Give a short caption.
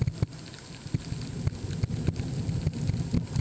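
Muffled underwater sound picked up by a Canon SD750 compact camera in a waterproof housing.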